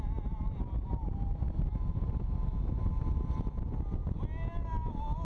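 Touring motorcycle running at road speed, with heavy wind rushing over a helmet-mounted microphone; a wavering high tone runs on top of it.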